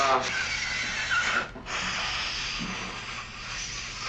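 Steady hissing, rubbing noise on a film's soundtrack, with a brief faint voice at the start and a short break a little before the middle.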